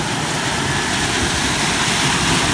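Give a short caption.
A Toyota 4Runner driving through a shallow creek crossing: water sloshing and rushing against its wheels over a low engine rumble, building as the SUV comes close. Wind on the microphone.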